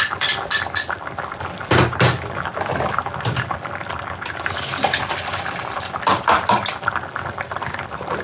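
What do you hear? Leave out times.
A large pot of vegetable broth bubbling at a rolling boil on the cooker.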